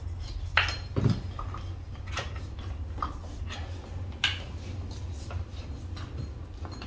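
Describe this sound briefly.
Sharp clicks and clinks of hand tools and engine parts as the timing belt is released from its tensioner and pulled off a VW 2.0 TDI common-rail diesel engine.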